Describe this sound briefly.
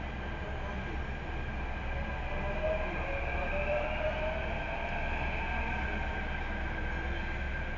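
Delhi Metro train at a station.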